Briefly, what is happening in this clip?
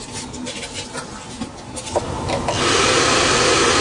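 Foil-faced bubble insulation crinkling and rubbing against a plastic ABS tube as it is handled and fitted inside, in scattered rustling spells.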